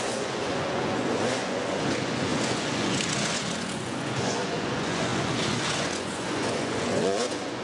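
Off-road motorcycle engines running and revving inside a large hall, with one engine climbing and falling in pitch near the end.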